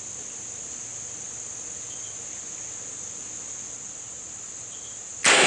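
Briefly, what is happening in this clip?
Crickets chirping steadily.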